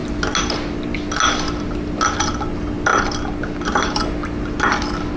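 A spoon stirring a fish-sauce dipping sauce in a bowl, clinking against the side about once a second. A faint steady hum runs underneath.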